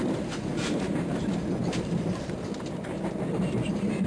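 Passenger train running along the track, heard from inside the carriage: a steady rumble with the wheels clicking over rail joints.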